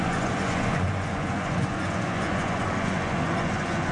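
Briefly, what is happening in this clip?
Heavy diesel engines of large farm machinery running steadily: a John Deere 9RX four-track tractor pulling a grain cart across the harvested corn field, with a corn combine working in the field.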